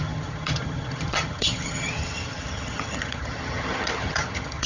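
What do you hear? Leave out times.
Scattered small clicks and taps of hand tools and screws on a laptop being taken apart, with a few short rising squeaks.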